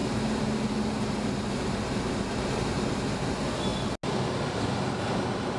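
Steady running noise of a car heard inside its cabin, with a low hum that fades about one and a half seconds in. The sound cuts out for an instant about three and a half seconds in.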